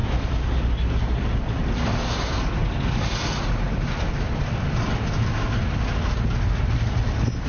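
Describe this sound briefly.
Double-stack container train rolling past close by: a steady rumble of railcar wheels on the rails, with a few brief louder rattles.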